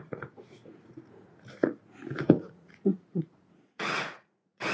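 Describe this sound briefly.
Scattered clicks and knocks as the hand blender's motor unit is fitted onto its chopper bowl.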